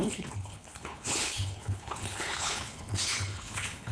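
Close-up wet chewing and lip-smacking of fried peppered cow feet eaten by hand, in irregular moist smacks over soft jaw thumps.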